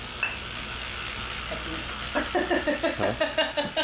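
A steady sizzling hiss, then from about halfway a woman laughing in quick repeated bursts over it, ending in an 'okay'.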